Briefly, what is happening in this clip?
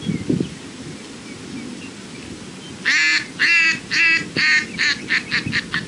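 Duck call blown in two descending series of quacks, each opening with a few long, loud quacks and speeding up into shorter, softer ones. This is the call used at a retriever training station to draw the dogs' attention before a mark is thrown.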